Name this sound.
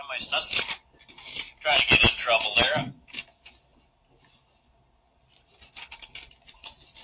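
voice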